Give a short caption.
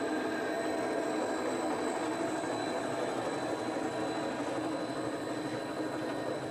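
Scott stainless steel paddle-and-ribbon mixer running under its electric drive, its paddle shaft turning with a steady mechanical hum and a constant high whine.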